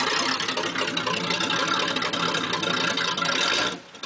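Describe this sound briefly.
1980 Camaro Z28's 305 cubic-inch V8 running loud through open headers with no mufflers, revved up and down repeatedly with short drops off the throttle.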